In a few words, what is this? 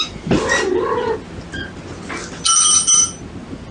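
kitten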